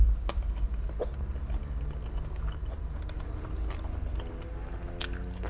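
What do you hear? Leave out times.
Close-miked mukbang eating: steady chewing with sharp crunches at irregular intervals from biting into crispy lechon kawali (deep-fried pork belly).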